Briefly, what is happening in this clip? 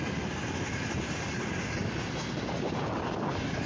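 Electric freight train, hauled by a VL80S locomotive, passing close by.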